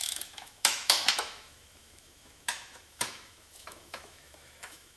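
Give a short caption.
Hand ratchet clicking in short repeated bursts with pauses between them, as the intake manifold nuts are run down over their studs.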